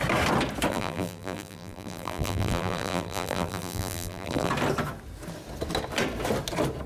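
Irregular knocks, clunks and scrapes as a car radiator is worked down into place in the engine bay, bumping against the surrounding parts.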